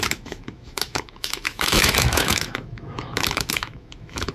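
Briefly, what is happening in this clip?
Clear plastic bags holding model kit runners crinkling as they are handled and lifted out of a box. The crackles come in irregular spells with short pauses.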